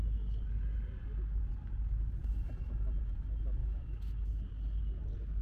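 Outdoor crowd ambience: a steady low rumble with faint, distant voices.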